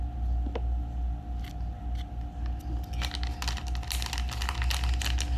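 Crinkling and crackling of a foil pouch being handled, starting about two and a half seconds in, over a steady low hum.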